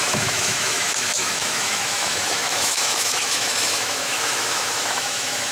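Someone climbing wooden stairs: a few sharp clicks and soft knocks over a steady hiss.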